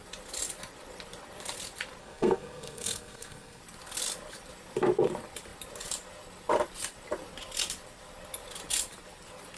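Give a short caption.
Kitchen knife cutting watermelon rind and zucchini, with irregular sharp clicks and knocks as the knife and the pieces touch a plastic tub and a stainless steel sink.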